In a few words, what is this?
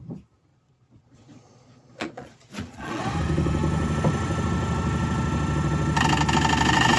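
wood lathe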